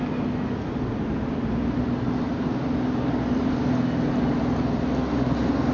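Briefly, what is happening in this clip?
Bombardier Flexity Classic low-floor tram running past on street track: steady rolling and motor noise mixed with city traffic.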